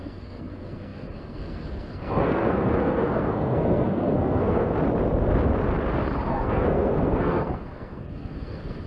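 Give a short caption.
Wind rushing over the microphone in loud gusts, dropping away briefly several times.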